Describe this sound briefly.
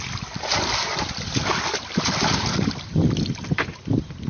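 Water splashing and trickling as a wet bamboo box fish trap is emptied over a plastic crate, with scattered knocks and clatters of the trap and crate against the wooden boat.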